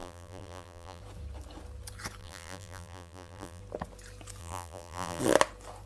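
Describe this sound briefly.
Soft freezer frost being bitten and chewed, crunching in scattered bursts.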